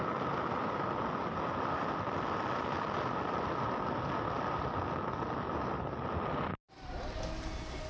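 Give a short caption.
Heavy rain pouring down in a dense, steady hiss.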